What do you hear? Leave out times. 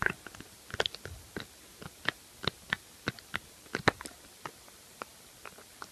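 Small dog chewing and gnawing on a bone-shaped chew toy close to the microphone.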